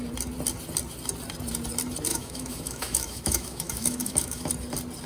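Wire whisk beating choux paste in a stainless steel saucepan, a quick run of clicks and scrapes of the wires against the pan. The flour is being worked rapidly into the hot liquid so it does not form lumps.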